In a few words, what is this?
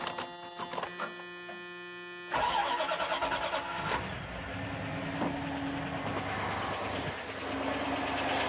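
truck engine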